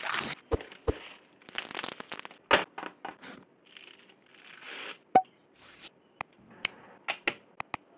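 Unboxing handling noise: packaging rustling, crinkling and tearing, with a run of sharp clicks and knocks, more frequent in the second half, as the parts are handled and a charger plug is pushed into a wall socket.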